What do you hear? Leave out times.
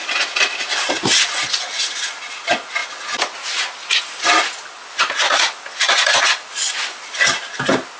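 Chisel and knife blades paring and scraping the edges of a bent plywood chair seat, with wood shavings coming off: a run of short, irregular scraping strokes and small clicks.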